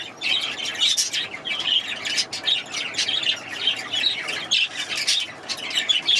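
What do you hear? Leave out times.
Many caged parakeets chirping and calling over one another in a dense, constant chorus.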